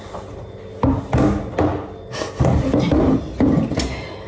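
A series of knocks and clattering: about eight sharp hits, roughly half a second apart, some with a short ringing tone. The sound cuts off abruptly near the end.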